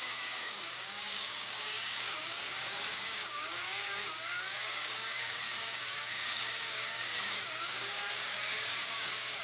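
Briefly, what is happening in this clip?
Ryobi 40-volt cordless electric chainsaw with a 14-inch bar cutting through dead peach wood.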